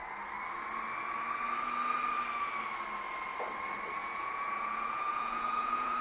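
Cooling fans of a Cisco Catalyst 9300 network switch spinning up as the switch powers on through a StackPower cable, with no power supply of its own: a whine that rises in pitch at the start, then holds high and steady over a rush of air.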